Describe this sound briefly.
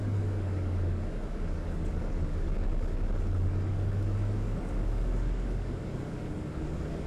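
Scania DC9 five-cylinder 230 hp diesel engine of a Scania K230IB coach running under way.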